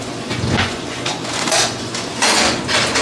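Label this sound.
noise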